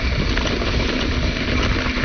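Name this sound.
wind noise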